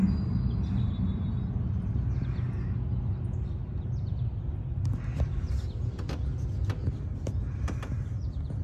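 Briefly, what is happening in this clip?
Honda B16A DOHC VTEC four-cylinder idling steadily, with its oil filler cap off.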